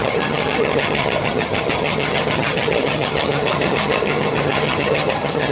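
Jeweller's torch flame hissing steadily with a fast, even pulsing as it heats a silver ring band for soldering.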